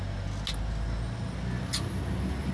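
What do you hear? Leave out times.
Engine and road noise heard from inside a moving vehicle's cabin.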